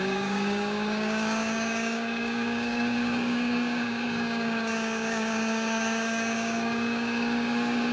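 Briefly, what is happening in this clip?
A Legends race car's Yamaha motorcycle four-cylinder engine running hard, heard from inside the cockpit.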